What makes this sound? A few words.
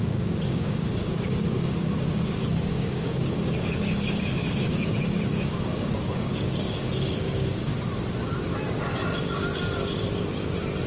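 engine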